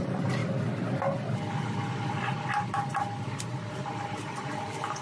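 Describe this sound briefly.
Scissors cutting through a folded paper wedding card.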